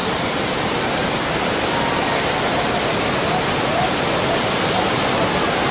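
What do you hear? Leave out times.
Torrential rain pouring down, a steady dense hiss.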